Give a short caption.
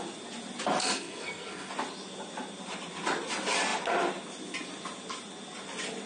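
Scattered knocks and clicks of things being handled.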